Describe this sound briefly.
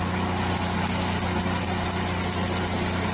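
Stick-welding arc of a 1/8-inch 7018 electrode burning steadily with a continuous crackle, over the steady hum of a Lincoln 305D engine-driven welder running.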